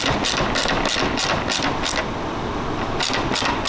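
Ratcheting screwdriver clicking as a bumper screw is driven back in. The clicks come at about four to five a second, stop briefly a little past halfway, then start again.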